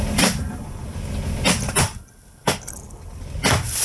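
Fireworks going off inside a bus: about half a dozen sharp bangs at irregular intervals, with a quieter gap midway.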